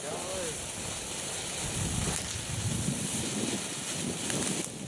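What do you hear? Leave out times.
Ground firework fountains hissing steadily as they spray sparks, with scattered crackles and a couple of sharper pops.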